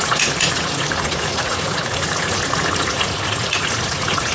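A pot of tomato stew simmering on the stove: a faint, steady bubbling and sizzling, with a few sharp pops, two of them about half a second in and another near the end.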